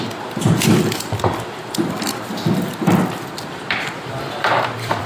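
Tape being pulled from a roll and wound around a spliced cable, giving scattered rustling and crackling as it is handled. There are a couple of sharp knocks in the first half-second.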